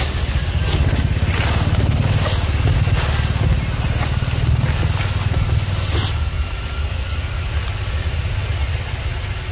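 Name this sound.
footsteps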